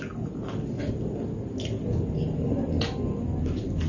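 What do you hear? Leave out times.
A person chewing crispy fried crablets and rice close to the microphone: wet chewing and smacking, broken by a series of sharp crunches.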